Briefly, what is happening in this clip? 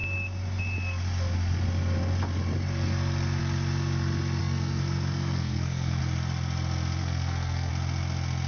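Fiorentini S38D ride-on sweeper's Kubota three-cylinder diesel engine running steadily as the machine drives.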